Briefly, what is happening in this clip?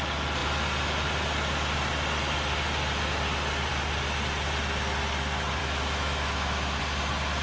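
Old Hoa Mai truck's diesel engine running steadily under load as the truck, loaded with acacia logs, climbs a dirt hill road, with a deep, even hum.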